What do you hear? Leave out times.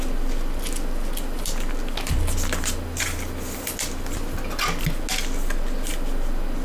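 Trading cards being handled and shuffled: scattered light clicks and rustles.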